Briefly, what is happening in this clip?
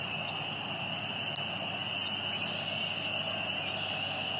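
A dense, steady chorus of many calling frogs, one continuous high-pitched trill with no break, with a few sharp clicks on top.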